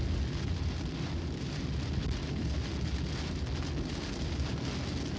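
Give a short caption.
Heavy rain hitting a moving car's windshield and roof, heard from inside the cabin, over a steady low rumble of tyres on the wet highway.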